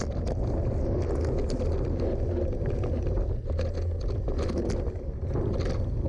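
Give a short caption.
Wind buffeting the microphone of a handlebar-mounted camera on a hardtail mountain bike rolling down a rocky dirt trail. It makes a loud, steady low rumble, with frequent sharp clicks and rattles from the tyres and bike going over gravel and stones.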